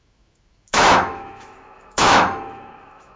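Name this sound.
revolver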